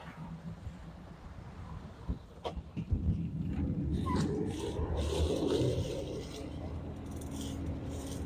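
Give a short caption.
A sailboat's small auxiliary motor running.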